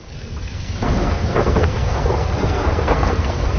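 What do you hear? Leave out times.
A long roll of thunder over rain.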